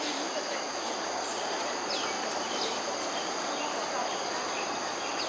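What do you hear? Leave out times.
Insect chorus: several high, steady, unbroken tones layered over a constant background noise.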